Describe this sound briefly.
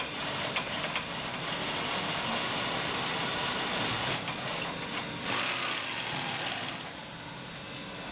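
Industrial sewing machine stitching fabric in several runs, over a steady din of factory machinery.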